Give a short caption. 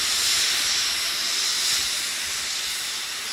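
Escaping steam hissing from NSW AD60 class Beyer-Garratt locomotive 6029, a steady rush that swells and eases.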